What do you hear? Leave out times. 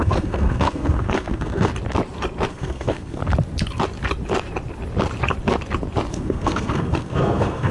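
Close-miked chewing and wet mouth sounds of a person eating beef bulgogi with glass noodles and bean sprouts, dense small clicks and smacks with some crunching.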